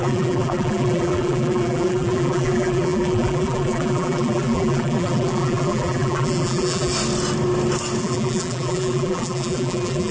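Egg, potato and rice pancake sizzling in oil in a frying pan, with a spatula scraping under it about halfway through, over a steady low hum.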